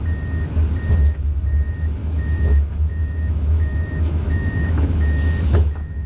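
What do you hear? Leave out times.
Komatsu hydraulic excavator's diesel engine running with a steady low rumble.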